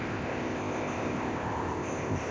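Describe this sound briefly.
Fire apparatus engines pulling away in street traffic: a steady low diesel rumble under road noise.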